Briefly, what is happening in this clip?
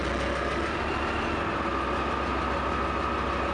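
Flakpanzer Gepard's MTU MB 838 ten-cylinder multi-fuel diesel idling steadily, a deep rumble with a steady whine over it.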